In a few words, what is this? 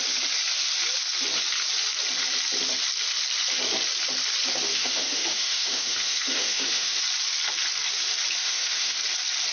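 frying fish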